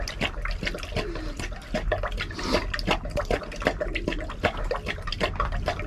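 Rottweiler lapping and slurping milk-soaked dog feed from a terracotta bowl: a quick, irregular run of wet laps, several a second.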